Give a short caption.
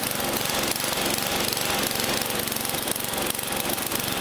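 Craftsman LT11/36 lawn tractor engine running steadily under way, heard from the driver's seat; the owner says the engine still needs a little tuning up.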